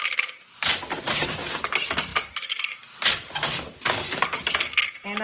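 Wooden floor loom in use: a boat shuttle is thrown through the open shed and caught, and the beater is knocked against the cloth, giving a run of sharp wooden clacks and rattles at an uneven rhythm.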